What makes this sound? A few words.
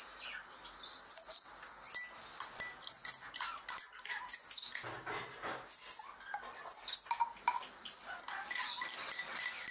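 bird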